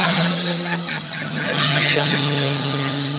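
A motor vehicle going by on the road, its steady engine hum dropping to a lower pitch about halfway through.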